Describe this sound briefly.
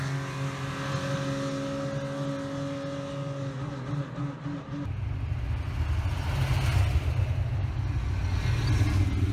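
Racing car engines in a run of short trackside clips.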